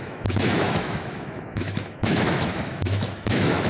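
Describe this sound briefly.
Consumer aerial fireworks going off shot after shot, each sharp report fading away in a crackle of bursting stars.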